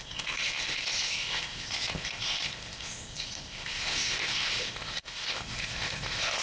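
Dry forest leaf litter rustling and crackling, with many scattered light clicks and a louder stretch of rustling about six seconds in.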